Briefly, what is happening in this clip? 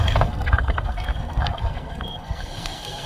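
Scuba diver breathing through a regulator underwater.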